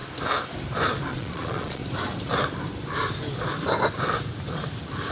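An animal calling in short repeated bursts, about two a second.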